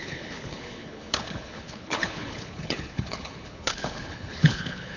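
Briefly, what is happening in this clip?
Badminton rally: sharp cracks of rackets striking the shuttlecock at irregular intervals, with shoes squeaking on the court.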